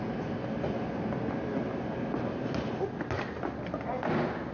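Rubber playground ball bouncing on a hard floor: several separate sharp bounces at uneven intervals, the loudest near the end.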